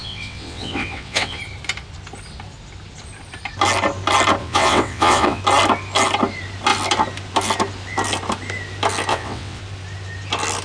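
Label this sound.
ratchet wrench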